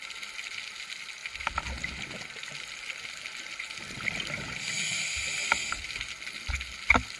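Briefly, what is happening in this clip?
Scuba diver's regulator breathing underwater.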